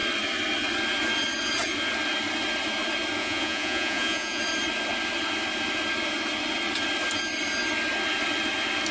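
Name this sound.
CNC router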